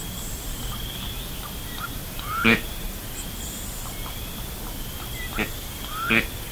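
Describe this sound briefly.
Wetland wildlife ambience: a steady high-pitched chirring trill, like insects in the reeds.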